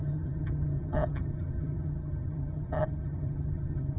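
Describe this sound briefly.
Whistler XTR-690SE radar detector sounding a K-band alert.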